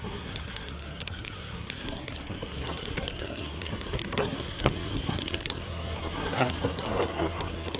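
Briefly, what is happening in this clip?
TVS Tormax 150 motorcycle engine running at a steady cruise, with wind rushing over the microphone.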